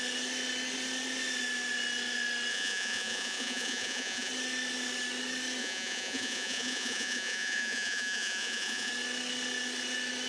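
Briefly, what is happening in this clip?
Electric meat grinder grinding fresh coriander, with a loud motor whine.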